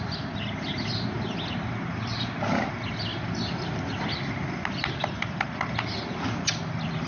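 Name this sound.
horse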